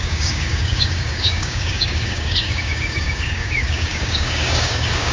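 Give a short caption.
Small birds chirping in a dawn chorus, many short faint calls overlapping, over a low steady rumble.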